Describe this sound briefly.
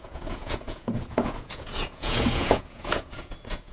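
Spoon stirring thin rice-and-coconut palappam batter in a steel bowl, giving faint, irregular scrapes and taps against the bowl as the batter is mixed to break up lumps.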